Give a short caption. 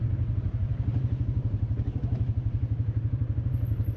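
Off-road vehicle engine running continuously with a steady low drone.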